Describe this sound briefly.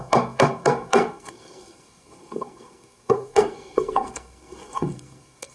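A hand-forged wood chisel being struck to cut a shallow recess into wood, in quick runs of several light taps with short pauses between them.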